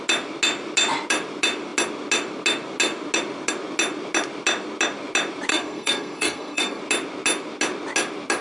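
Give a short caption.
Ball-pein hammer striking a small piece of cut-off spanner held in tongs on a sledgehammer head used as a makeshift anvil, forging it into a small spoon.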